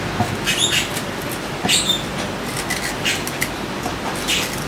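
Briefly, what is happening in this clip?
Knife slicing pieces of galangal root held in the hand, the pieces dropping into a stainless-steel chopper bowl.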